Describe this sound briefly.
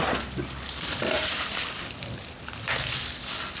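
Bubble-wrap packaging crinkling and rustling as a computer power supply is handled and lifted out of its box.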